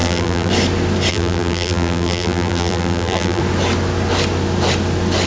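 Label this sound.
nail file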